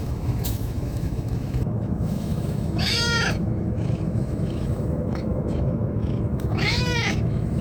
Sound effects > Animals
This is my cat meowing She is elderly and is greeting me as I arive home
meow, cat, purr, feline, greeting